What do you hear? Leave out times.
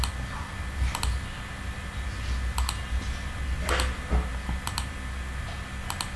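Computer mouse button clicking again and again, setting points one after another.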